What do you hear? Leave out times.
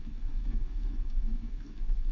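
A Jeep driving off-road, heard from a microphone on its outside mirror: a heavy, uneven low rumble of engine, drivetrain and wind on the microphone.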